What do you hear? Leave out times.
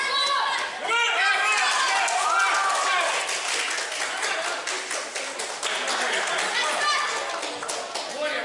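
Many voices chattering and calling out at once in a large, echoing gym hall.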